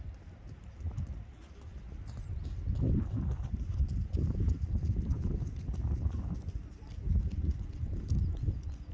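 Running footsteps on an outdoor athletics track, an irregular patter over a low rumble that grows louder about halfway through.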